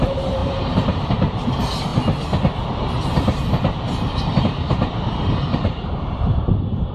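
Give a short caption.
Passenger train of Schlieren coaches hauled by a Siemens Taurus electric locomotive passing close by.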